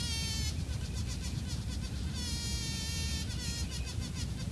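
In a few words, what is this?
honey bee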